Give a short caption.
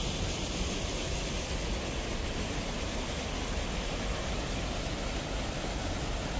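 Steady rush of fast-flowing stream water, an even hiss with no breaks.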